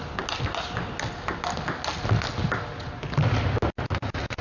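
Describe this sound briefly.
Table tennis rally: the plastic ball clicking sharply off the rackets and the table in an irregular series of quick hits.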